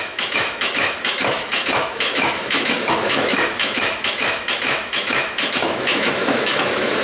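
Mechanical power hammer striking a hot-cut chisel (tranchet) held on a red-hot plate of bloomery steel, hot-cutting it into plaquettes: a fast run of metal-on-metal blows, about five a second, that blur into a steadier clatter near the end.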